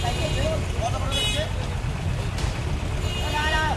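Street noise at a roadside gathering: a steady low rumble with faint voices, a brief high-pitched tone about one and a half seconds in, and a louder voice calling out near the end.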